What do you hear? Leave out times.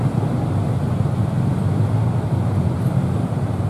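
Heavy surf breaking along the shore together with wind: a steady low rushing noise with no let-up.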